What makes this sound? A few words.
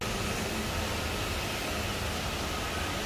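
elevator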